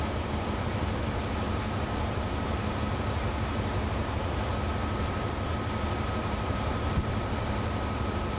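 Air compressor of a GE P42DC diesel locomotive running with the engine, a steady mechanical noise with a constant high whine.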